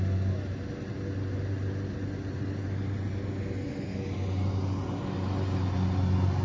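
Engine of rice-harvesting machinery running at a steady speed: a constant low hum with no revving.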